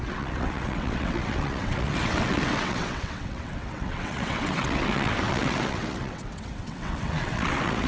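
Wind buffeting the microphone over surf washing on a beach, the waves swelling and fading every few seconds.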